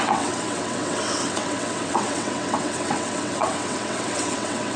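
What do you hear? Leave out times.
Sugar syrup boiling down to caramel in a stainless-steel saucepan over a gas flame, a steady bubbling hiss, while a wooden spoon stirs it and knocks against the pan now and then in sharp single clicks.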